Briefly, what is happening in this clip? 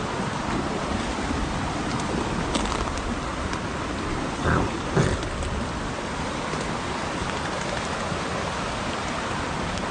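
A steady rush of water from a rain-swollen, flooded creek, mixed with heavy rain falling.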